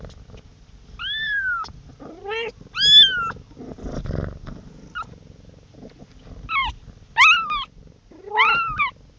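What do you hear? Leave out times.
Very young kitten meowing over and over, thin high-pitched cries that each rise and fall in pitch, calling for its mother.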